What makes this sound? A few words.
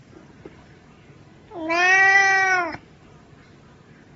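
cat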